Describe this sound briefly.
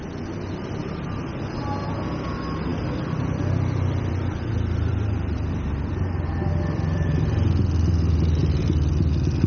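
Wind rushing over the microphone of a bike-mounted camera on a gravel road bike coasting downhill, building louder as speed picks up, with a low drone underneath.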